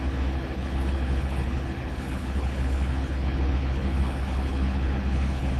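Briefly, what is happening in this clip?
Steady low machine hum with a few faint steady tones above it, unchanging throughout.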